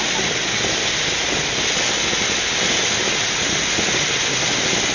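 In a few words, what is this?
firework fountain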